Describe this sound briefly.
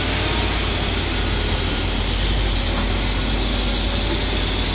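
Diesel engine of a loaded three-axle Hino dump truck running under load as it climbs a dirt track, a low steady rumble with a wavering engine note.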